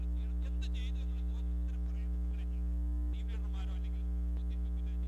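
Loud, steady electrical mains hum and buzz in the microphone and PA sound system, drowning out a faint voice beneath it.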